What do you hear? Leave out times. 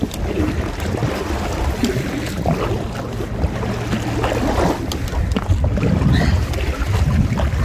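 Water splashing and sloshing around an inflatable kayak paddled hard against a strong current, with wind buffeting the microphone.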